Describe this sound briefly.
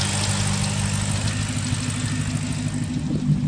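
BMW 545i's 4.4-litre V8 idling steadily, heard close up in the open engine bay with a hiss over a low hum.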